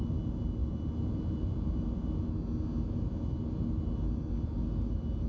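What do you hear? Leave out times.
Boeing 737-500's CFM56-3 turbofan engines at takeoff power, heard inside the cabin beside the wing through lift-off and the initial climb: a steady, loud engine noise with a low rumble and a few steady tones.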